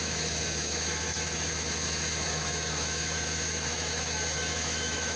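Komatsu 901XC forest harvester's diesel engine running at a steady speed, a constant low hum with a steady high-pitched whine over it.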